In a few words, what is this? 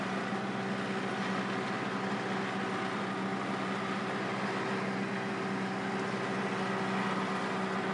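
tractor engine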